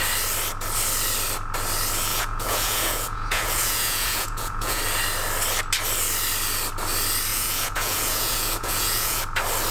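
Airbrush spraying thickened Stynylrez primer: a steady hiss of air and paint that catches and breaks off briefly about once a second as it struggles and spits, because the primer has gone very thick. A steady low hum runs underneath.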